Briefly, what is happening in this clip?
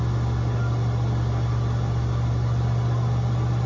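Tour boat's engine running loud and steady at raised revs, a low, even hum.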